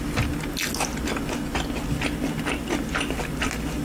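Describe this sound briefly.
Close-miked crunching and chewing of breaded, deep-fried king prawns.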